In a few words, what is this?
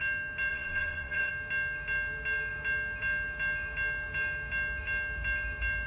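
train horn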